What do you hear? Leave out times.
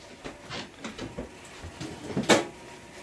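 Kitchen handling noise: a string of light knocks and clicks.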